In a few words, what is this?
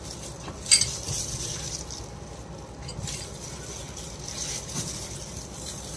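spoon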